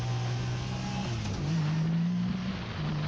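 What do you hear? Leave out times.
Engine of a Yamaha side-by-side UTV under way.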